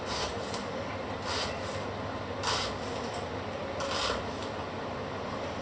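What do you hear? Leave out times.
Kitchen knife slicing an onion on a wooden cutting board.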